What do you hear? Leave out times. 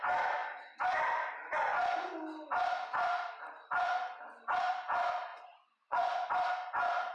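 A dog barking loudly in quick bursts of three or four barks.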